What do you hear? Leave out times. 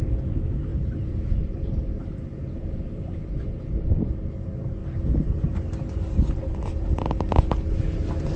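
Wind rumbling on the microphone.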